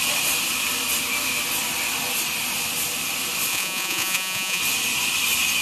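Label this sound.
sawmill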